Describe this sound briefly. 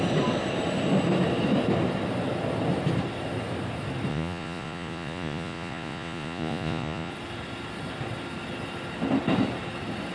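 Keikyu 1500 series electric train, car DeHa 1575, heard on board: its Mitsubishi VVVF inverter and traction motors whine in several tones that rise together in pitch as the train accelerates, over the rumble of wheels on rail.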